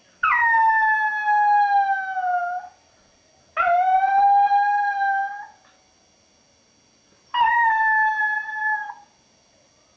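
Maltese puppy howling: three long howls of about two seconds each, separated by short pauses, the first sliding down in pitch.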